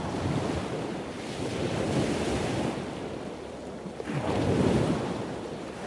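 Ocean surf breaking in repeated rushing washes that swell and ebb, the loudest wave surging about four and a half seconds in, with wind on the microphone.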